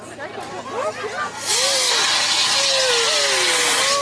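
CO2 fire extinguisher discharging through its horn nozzle: a loud, steady hiss that starts suddenly a little under two seconds in, with voices around it.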